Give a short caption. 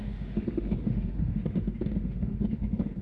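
Fireworks display heard as a continuous low rumble of booms, with scattered sharp crackles on top.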